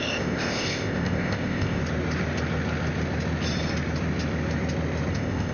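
Diesel locomotive engine running steadily under power, a loud low drone, with a faint, rapid ticking over it.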